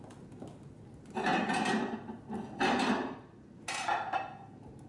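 Ceramic plates and dishes clattering as they are handled from a kitchen cabinet, in three loud bursts, with a sharp knock near the end.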